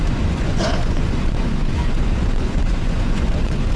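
Loud, steady low rumble inside the passenger cabin of an Airbus A380, the four-engined jet's engine and airframe noise, heavy enough to overload the recording. A brief click about a second in.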